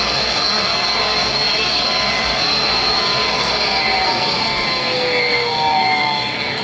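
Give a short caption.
Vintage Armstrong gas furnace running with its panel off: the draft inducer motor and blower run steadily with a high whine.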